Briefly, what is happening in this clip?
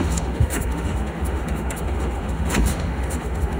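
Cello Permaline fine-tip marker writing on paper, faint scratching strokes with a few light taps, over a steady low hum.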